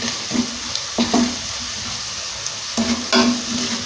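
Onion, garlic and green-chilli masala with turmeric and red chilli powder sizzling in oil in an open pressure cooker while a wooden spatula stirs it. The spatula scrapes the pan a few times, loudest just after three seconds in.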